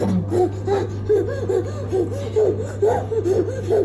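A young child laughing: a quick run of short, high laughs, about four a second, that starts just after the beginning and keeps going, over a steady low hum.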